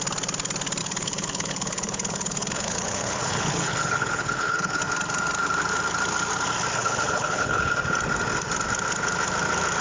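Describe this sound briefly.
Škoda DK661's diesel engine idling steadily while warming up.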